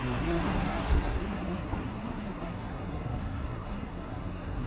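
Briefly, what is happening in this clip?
City street ambience with road traffic running steadily.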